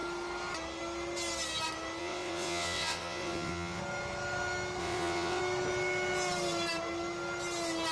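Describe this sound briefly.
Table saw cutting wooden boards.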